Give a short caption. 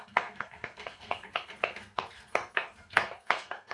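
Chalk writing on a blackboard.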